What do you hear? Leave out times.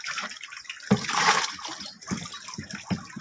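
Water splashing and pouring in irregular bursts.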